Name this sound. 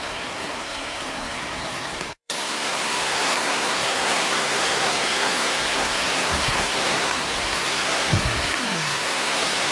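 creek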